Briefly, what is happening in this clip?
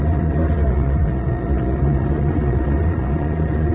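Helicopter cabin noise heard from inside: turbine engines and rotor running steadily, a dense rumble with a constant high whine.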